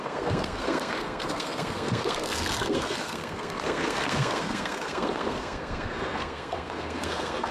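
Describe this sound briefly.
River water lapping and splashing around a wading angler while a hooked sockeye salmon is played in, with wind on the microphone. Scattered knocks and taps run throughout.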